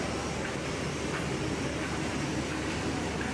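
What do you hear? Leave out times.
GS-1080 automatic thermal laminating machine for pre-coated film running: a loud, steady mechanical running noise with faint scattered clicks.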